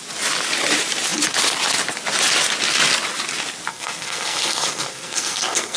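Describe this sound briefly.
Tissue paper crinkling and rustling as it is handled in a shoebox.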